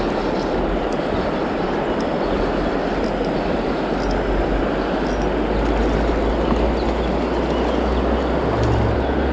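Steady rush of shallow river current flowing around the wading angler, with a low wind rumble on the microphone building in the second half.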